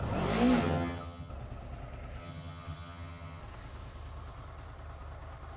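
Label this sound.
motorcycle engine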